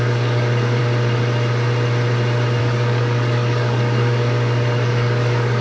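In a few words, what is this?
lathe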